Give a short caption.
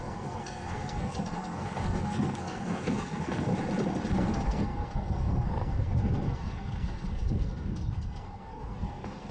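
Makita battery-powered wheelbarrow driving over rough ground.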